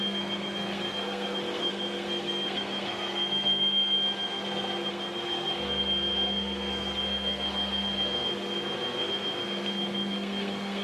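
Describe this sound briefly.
Steady machinery drone: a constant high whine over a low hum.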